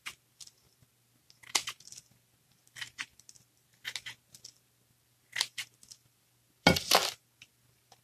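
Scissors snipping dry moss, trimming a topiary ball: a series of short cuts about every second or so, the loudest a heavier double one about six and a half seconds in.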